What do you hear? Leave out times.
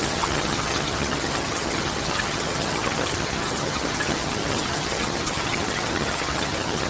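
Heavy rain pouring steadily, a dense even hiss with scattered sharper drop ticks.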